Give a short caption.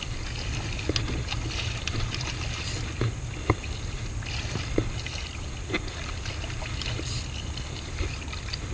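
Shallow seawater sloshing and lapping while wading, over a steady low rumble, with irregular small clicks and knocks.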